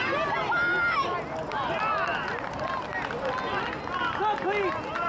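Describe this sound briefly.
Several voices talking and calling out over one another, none of them clear enough to follow.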